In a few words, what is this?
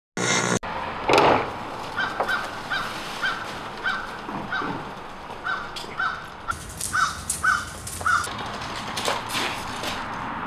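bird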